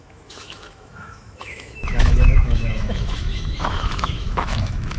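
Footsteps with a low rumble, starting about one and a half seconds in after a near-silent stretch.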